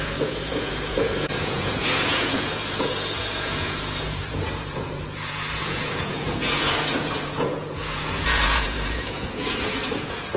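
Vibratory bowl feeders of an automatic counting machine running, humming steadily while small plastic parts rattle and scrape along the bowl tracks. Brief louder rushes of noise come every couple of seconds.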